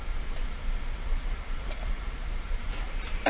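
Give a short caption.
Computer mouse clicking a few times.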